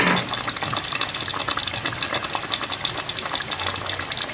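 Kofta curry gravy simmering in a pan, a faint steady bubbling with many small pops, with one brief louder sound just at the start.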